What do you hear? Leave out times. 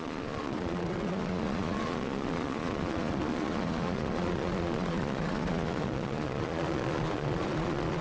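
Car cabin sound from a dashcam while driving at motorway speed: steady road and wind noise with the engine's drone underneath.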